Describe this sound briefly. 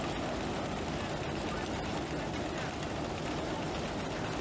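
Belt-driven threshing machine running.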